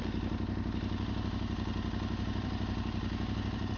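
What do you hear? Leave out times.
Adventure motorcycle engine running at low revs while ridden slowly, heard from the rider's seat.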